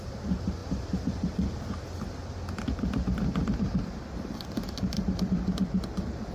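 PVC ball valve being screwed by hand onto a threaded plastic coupling in a plastic bin wall: three spells of quick clicking and rubbing as the plastic threads turn.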